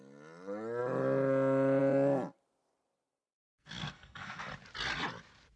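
A bull bellowing: one long call that rises in pitch and swells to its loudest, then cuts off about two and a half seconds in. After a second's pause come several rough, noisy grunts in quick succession.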